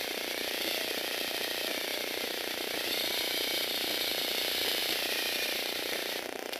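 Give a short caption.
Electric motor of a Lego Technic 8271 loader model running its plastic gear train: a steady whirring whine whose pitch wavers up and down with the load.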